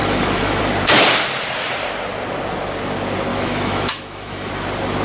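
Two rifle shots about three seconds apart from a Yugoslavian M59/66 SKS in 7.62×39. The first is loud with a short ringing tail; the second is a sharper, quieter crack.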